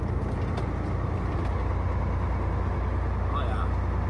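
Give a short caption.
Inside a big truck's cab at highway speed: a steady low engine drone with road and tyre noise.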